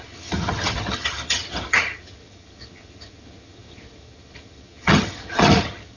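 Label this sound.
plastic handling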